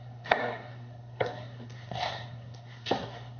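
Chef's knife cutting through baby scarlet turnip stems and striking the cutting board: three sharp knocks roughly a second apart, with a softer sound between the second and third.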